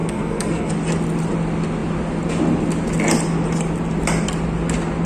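A few light clicks and taps from handling multimeter test probes around the TV's circuit board and metal chassis, two of them sharper and about a second apart, over a steady low hum.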